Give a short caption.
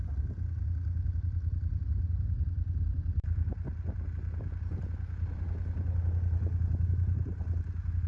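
BMW F 850 GS Adventure's parallel-twin engine running at low speed on a loose, rocky unpaved track, with an irregular clatter of stones and knocks over the engine's steady low hum.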